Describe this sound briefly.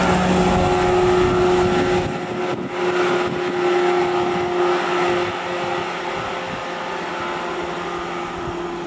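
A train led by a DD51 diesel locomotive passes close by and draws away.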